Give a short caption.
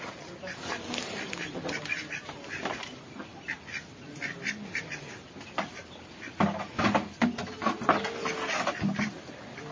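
Farmyard animal calls, most like ducks or other domestic fowl, among scattered clicks and knocks, with a person's voice now and then.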